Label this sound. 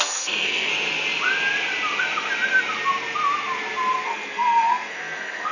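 power saw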